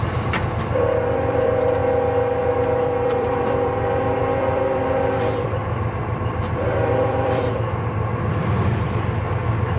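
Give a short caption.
Locomotive air horn, a chord of several steady tones, heard from inside the cab.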